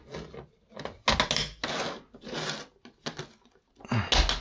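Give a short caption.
3D-printed PLA frame pieces being handled on a hard floor: a series of scrapes, clicks and knocks as the parts slide together and are pressed into place.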